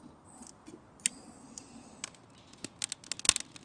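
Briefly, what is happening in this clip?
Split kindling crackling and popping as it catches in a steel fire pit.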